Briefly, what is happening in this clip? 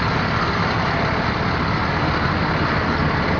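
International DT466 7.6-litre inline-six turbo diesel in a 2006 International 4400 truck, idling steadily.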